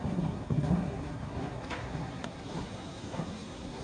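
Dull hoofbeats of a horse cantering on soft sand footing, fading as the horse moves away.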